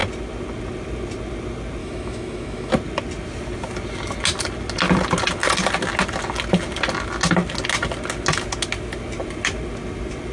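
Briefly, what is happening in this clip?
Small plastic toy figures clicking and tapping against a hard tabletop as they are handled and set down.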